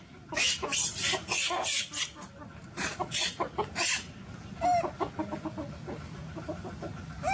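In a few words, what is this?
chicken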